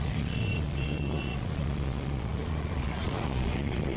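Vehicle engine running with road and wind noise while driving along a highway; about half a second in, a horn beeps twice briefly.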